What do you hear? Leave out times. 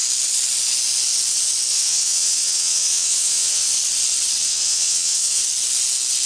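Western rattlesnake (Crotalus oreganus) rattling its tail without pause, a steady high buzz: the snake's defensive warning.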